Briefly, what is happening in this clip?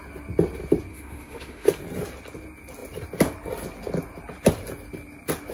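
Cardboard boxes holding live chicks being handled.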